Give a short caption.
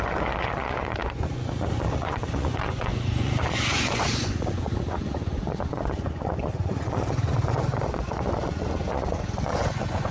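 Wind buffeting a phone microphone on a moving Royal Enfield motorcycle, with the engine's low drone underneath. Fabric rubs and scrapes against the phone in many short bursts.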